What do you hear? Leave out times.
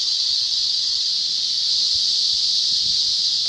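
A steady, high-pitched chorus of night insects droning without a break.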